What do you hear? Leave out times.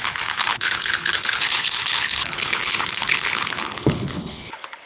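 Aerosol spray-paint can in use for a white first coat.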